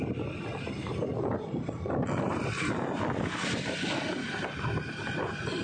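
Motorbike running along a road, its engine and road rumble heard from the pillion seat, with wind buffeting the microphone and a rush of wind hiss about halfway through.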